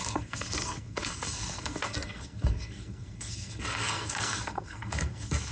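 Silicone spatula folding thick cake batter in a stainless steel mixing bowl: faint, irregular wet scrapes against the bowl's side with a few light clicks.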